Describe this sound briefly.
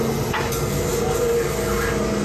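Steady mechanical drone of shop machinery.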